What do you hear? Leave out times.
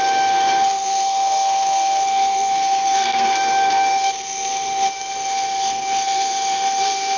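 Cordless angle grinder with a flap disc grinding down welds on steel square tube, a hissing grind over a steady high whine.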